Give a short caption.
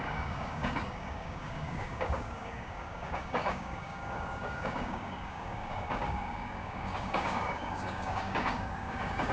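Onboard running sound of an E233-5000 series electric train, heard inside a motor car. The inverter and traction motor whine rises slowly in pitch as the train gathers speed.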